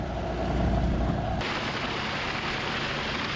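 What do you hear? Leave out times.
Small boat's motor running with heavy wind rumble on the microphone.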